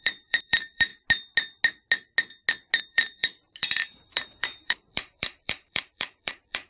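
Blacksmith's hand hammer striking hot metal on an anvil in a steady rhythm, about four blows a second, with a brief break about three seconds in. Many blows carry a clear, high anvil ring. The metal is being forged into the scoop end of a crevicing tool.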